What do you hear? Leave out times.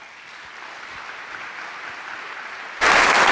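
A congregation applauding.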